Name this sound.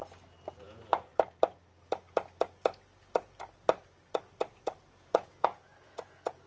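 knife chopping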